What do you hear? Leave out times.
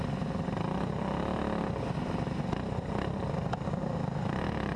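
Racing kart's single-cylinder four-stroke clone engine running hard at racing speed, heard close up from on board, its pitch wavering only slightly as it runs through the turns.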